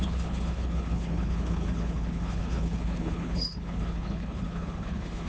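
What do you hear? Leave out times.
Shantui DH17 bulldozer's diesel engine running steadily, a constant low drone that holds its pitch throughout.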